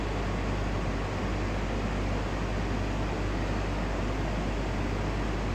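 Steady, loud machinery noise of a plant's feedwater heater area: an even hiss with a constant low hum underneath.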